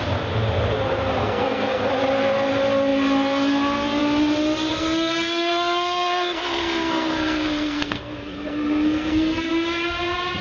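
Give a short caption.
Racing car engines at high revs, pitch climbing and dropping back at each gear change.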